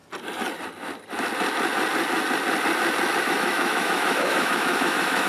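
Mantua 0-6-0 'Little Six' model locomotive's open-frame motor and worm gear whirring as it starts its test run after cleaning and lubrication. It stutters for about a second, then settles into a steady whir.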